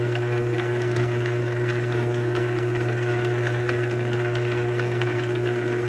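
South Bend 9A lathe running steadily under power, a constant hum, as the half nuts feed the carriage along the lead screw to cut a metric thread.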